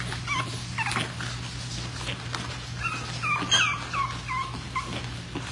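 Four-week-old puppies whimpering in short, high-pitched squeaks, a few about half a second in and a cluster from about two and a half to four and a half seconds in, over a steady low hum.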